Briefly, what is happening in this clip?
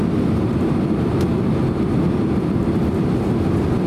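Steady low cabin rumble of a Boeing 767-300 airliner taxiing, heard from inside the passenger cabin, even and unchanging throughout.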